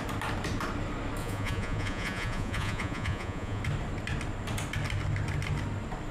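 Computer keyboard keys and mouse buttons clicking at an irregular pace, over a low steady hum.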